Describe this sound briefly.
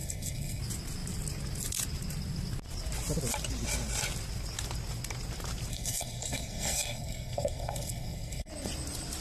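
Small knife peeling and cutting a raw red onion: scattered sharp clicks and crisp cuts, some of the blade striking the wooden board.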